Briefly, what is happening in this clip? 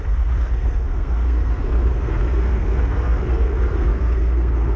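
Steady, heavy wind rumble buffeting the microphone of a handlebar-mounted camera on a fast-moving road bicycle, with tyre noise from the road underneath.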